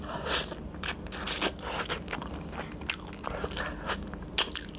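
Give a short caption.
A man biting and chewing fried chicken innards with rice, eaten by hand: wet chewing and crunching, with a continual run of sharp mouth clicks and a few longer noisy swishes.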